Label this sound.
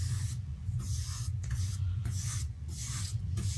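paintbrush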